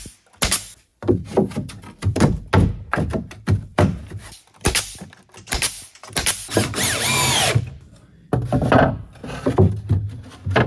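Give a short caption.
A DeWalt pneumatic nailer firing into wood framing and siding: sharp single cracks at irregular intervals, mixed with knocks and thumps of boards being handled and set in place.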